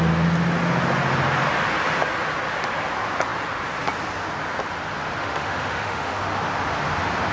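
Street traffic: steady road noise with car engines passing, one near the start and another building near the end, with a few faint clicks in between.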